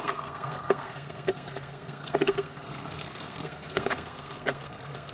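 Spatula knocking and scraping against a non-stick kadai while fish pieces are turned over in thick masala: a dozen or so irregular soft taps and clacks.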